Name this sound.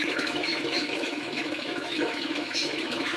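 running water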